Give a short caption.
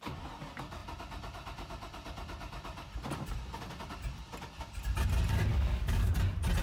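LQ4 6.0-litre V8 engine in a 1984 Chevy K30 pickup, heard from the cab.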